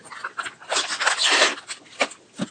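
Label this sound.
packaging wrapper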